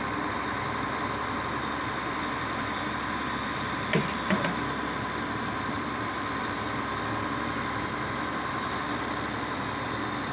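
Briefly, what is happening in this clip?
Pindad excavator's diesel engine running under working load, with a high whine that rises and falls in pitch as the arm moves.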